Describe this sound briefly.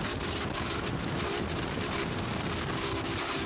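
Steady wind rush and road noise from a car driving at speed.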